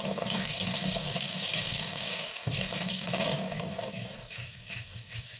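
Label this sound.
whetstone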